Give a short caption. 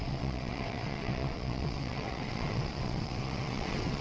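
Tokaido Shinkansen bullet train pulling out of the station past the platform: a steady rumble of wheels on rail and the running noise of the passing cars.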